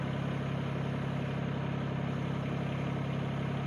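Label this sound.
tractor engine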